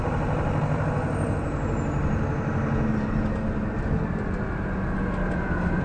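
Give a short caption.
Detroit Diesel Series 50 inline-four diesel engine of a New Flyer D40LF transit bus running, heard up close to the engine.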